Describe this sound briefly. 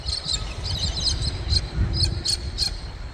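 Birds chirping in the dawn chorus, with many short, high calls throughout, over a low, steady rumble of gentle waves washing on a rocky shore.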